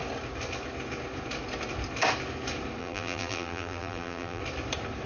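Small metallic clicks and ticks of needle-nose pliers and tension springs being fitted to a reel-to-reel tape deck's transport mechanism, with one sharp metal snap about two seconds in, over a steady low hum.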